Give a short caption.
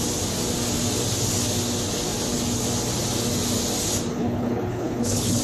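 Compressed-air spray gun hissing as it sprays base coat, over the steady hum and rush of the paint booth's airflow.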